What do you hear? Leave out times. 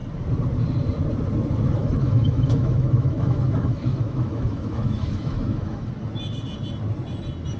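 Loaded truck's engine running steadily on the move through town traffic.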